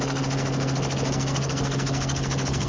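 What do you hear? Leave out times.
Helicopter in flight, its rotor and turbine engine making a steady drone with a deep rumble and a constant hum.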